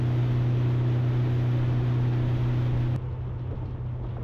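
Boat engine running steadily with a low hum under a hiss of wind and water. About three seconds in the sound drops abruptly to a quieter, duller hum.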